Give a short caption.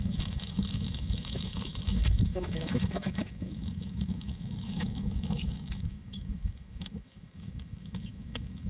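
Dry grass and sticks crackling as they catch fire inside a rusty steel-drum stove, with sharp snaps and pops scattered irregularly throughout, over a steady low rumble.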